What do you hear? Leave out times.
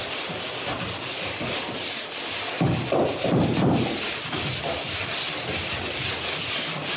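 Drywall pole sander scraping back and forth across a wall in repeated strokes, with occasional short squeaks.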